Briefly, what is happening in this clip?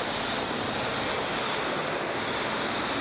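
High-pressure wash wand spraying foaming soap onto a dirt bike's underside and rear wheel: a steady, unbroken hiss of spray.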